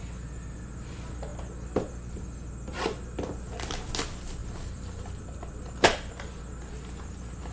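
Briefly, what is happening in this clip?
Scattered crinkles, rips and taps of football trading-card packs and blaster-box packaging being opened and the cards handled.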